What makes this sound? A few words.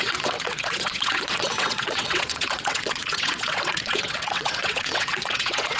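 fountain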